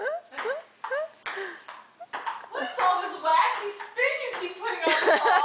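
A ping-pong ball clicks off the table and paddle several times in the first half. From about halfway, voices and laughter take over.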